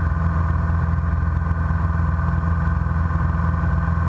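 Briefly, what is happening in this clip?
Light single-engine airplane's engine and propeller running steadily in flight, heard from inside the cockpit.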